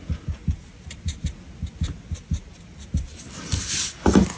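Stampin' Blends alcohol marker colouring on cardstock: faint scratchy strokes with small ticks, then a brief rustle and a single louder knock near the end.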